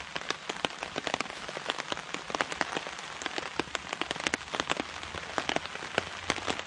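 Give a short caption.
Steady rain falling, a dense, even hiss made of countless small drop hits.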